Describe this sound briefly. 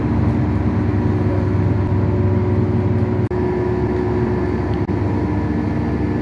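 Steady low engine drone of a nearby boat.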